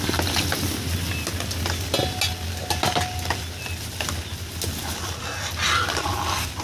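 Milk heating in a kadai on a stove as it comes up to the boil: a steady low hiss with scattered light clicks and taps.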